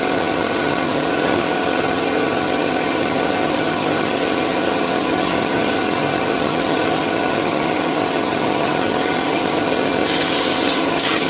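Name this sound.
spray gun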